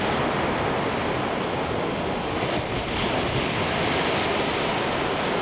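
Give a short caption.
Sea surf breaking and washing up a sandy beach: a steady rush of waves that swells and eases with each wave.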